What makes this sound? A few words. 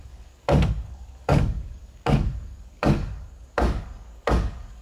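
wood striking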